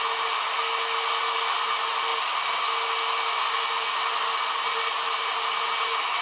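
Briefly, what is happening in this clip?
Spindle of a Sidewinder CNC router running at speed while its bit engraves lettering into a board: a steady whine and hiss that holds the same pitch and level throughout.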